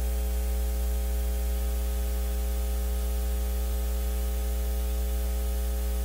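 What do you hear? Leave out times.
Steady electrical mains hum with a ladder of buzzy overtones and a faint hiss of static, unchanging throughout, on a nest camera's audio feed.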